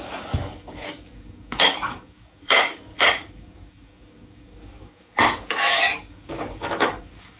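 Metal serving tongs scraping through a soft layered dessert and along a metal baking pan, with a few sharp clinks of metal and china as slices are lifted onto ceramic plates.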